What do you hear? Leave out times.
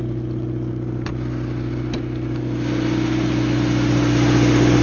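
21 kW diesel generator running steadily at constant speed inside its enclosed cargo trailer.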